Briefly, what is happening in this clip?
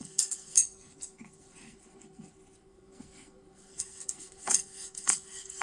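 Wooden rolling pin working a stuffed paratha on a wooden rolling board, with repeated light clacks and knocks as it rolls.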